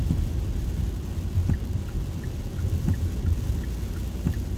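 Inside a car's cabin driving in heavy rain: a steady low rumble of tyres on the wet road, with rain ticking on the windshield and a soft knock about every second and a half from the wipers.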